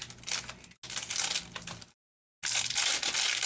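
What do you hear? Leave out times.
Foil trading-card pack wrappers being torn open and crinkled, one pack after another, in repeated bursts with short lulls between. There are two brief moments of dead silence.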